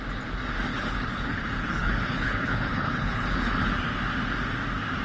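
Airflow in paraglider flight buffeting a helmet-mounted GoPro's microphone: a steady low rumble with a hiss on top.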